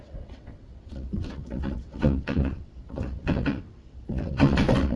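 Palette knife spreading and scraping thick acrylic texture paste across a stretched canvas: a run of irregular soft scrapes and smears, louder near the end.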